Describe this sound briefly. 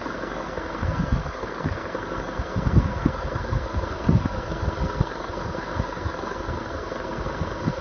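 Wind buffeting the microphone in irregular low rumbles that rise and fall, over a faint steady high tone.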